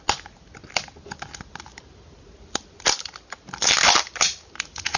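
Tape being picked at and peeled off a plastic gachapon capsule, with crinkling and sharp plastic clicks. The loudest stretch of crinkling comes about three and a half seconds in.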